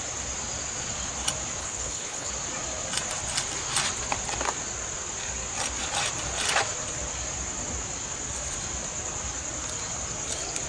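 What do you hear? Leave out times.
Steady high-pitched drone of insects outdoors, with scattered sharp clicks and scrapes of fish being cut and cleaned on a fixed blade.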